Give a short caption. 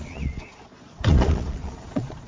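Sharp knocks and thumps of a door and of a Onewheel electric board being carried and set down.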